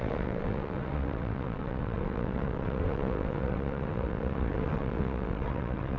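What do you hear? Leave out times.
KTM 390 Duke's single-cylinder engine under acceleration, pulling up through the gears.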